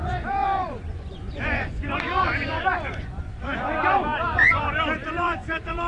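Several voices calling out and talking over one another at a rugby league game, with no single voice clear.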